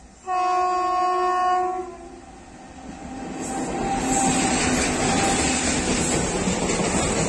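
WAG-7 electric locomotive sounds one horn blast of about a second and a half, starting about half a second in. From about three seconds in, the noise of the locomotive and its container freight wagons running over the rails builds and stays loud as the train passes close by.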